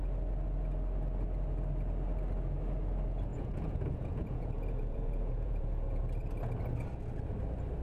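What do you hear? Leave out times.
Willys CJ3B Jeep engine running steadily as the Jeep drives, heard from just above the hood, with a heavy low rumble throughout.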